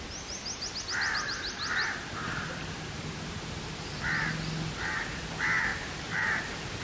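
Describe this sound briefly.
House crow cawing over and over: harsh caws in runs, some packed close together and some spaced apart.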